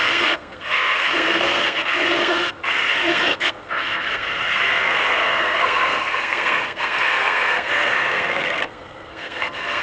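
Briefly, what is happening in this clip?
Walnut-and-epoxy vase blank spinning on a wood lathe while it is shaped by hand: a rough, hissing scrape against the turning wood, broken by many short gaps.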